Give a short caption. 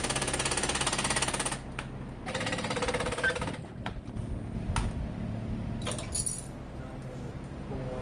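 Scattered metal clicks and clinks of bolts and tools over a steady low hum.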